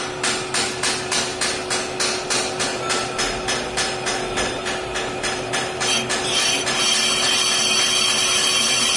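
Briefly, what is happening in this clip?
Metal lathe machining the inside of a motorcycle brake hub.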